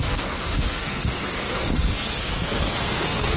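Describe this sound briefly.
Heavy wind-driven rain pouring down in a storm, a dense steady hiss, with irregular low gusty rumbles from wind buffeting the microphone.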